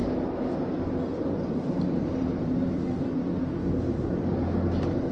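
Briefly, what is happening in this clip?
Gondola lift station machinery running: a steady low mechanical hum and rumble as the cabins circulate through the station, with a few faint clicks.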